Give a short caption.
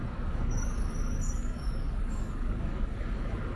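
Busy city street traffic.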